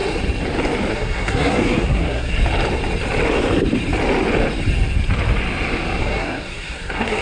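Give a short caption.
Mountain bike ridden fast down a dirt trail: a continuous rush of tyres over dirt and stones with rattling from the bike, rising and falling with the ground and dropping briefly a few times.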